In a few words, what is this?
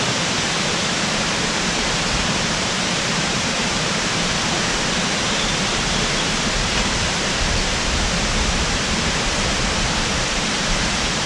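creek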